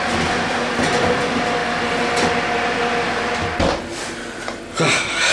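Fan oven with its door open: the fan runs with a steady whirring hum for a few seconds, then the oven door shuts with a knock about three and a half seconds in and the noise drops. Two short noisy bursts follow near the end.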